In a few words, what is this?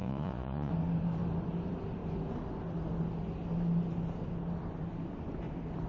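traffic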